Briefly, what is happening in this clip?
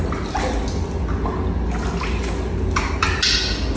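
Water splashing and dripping in a plastic basin as a wet baby monkey is dipped and rinsed, in irregular short splashes.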